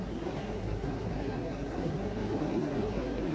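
Stockholm Metro C14 train running at speed through a tunnel, heard from inside the car as a steady rumble of wheels on the rails.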